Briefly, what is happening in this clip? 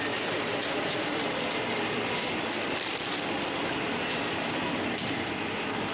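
Steady, loud machinery noise: a low hum under a rumble, with scattered clicks and clanks.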